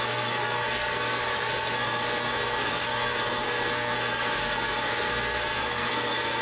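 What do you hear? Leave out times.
Milling machine running steadily with its spindle turning, a constant motor hum.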